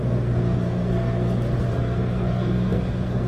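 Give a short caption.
Inside a JR Kyushu 811 series electric train under way.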